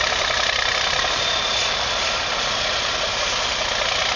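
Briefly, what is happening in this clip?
Diesel engine of an eight-wheeled MAN trial truck running steadily under load as the truck crawls over a steep dirt mound.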